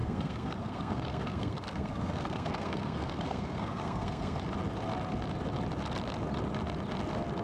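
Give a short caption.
Steady wind rushing over the microphone of a camera on a moving bicycle, mixed with road noise.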